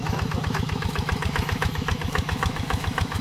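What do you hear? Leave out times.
Quick G3000 Zeva two-wheel hand tractor's single-cylinder diesel engine running hard under heavy tilling load in deep mud, with a fast, even chugging beat.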